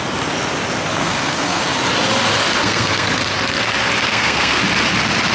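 HO scale DCC model locomotive running along the track under the load of its boxcars, its sound function turned off: a steady hum of the motor and flywheels with a faint crackling of wheels on the rails, growing louder.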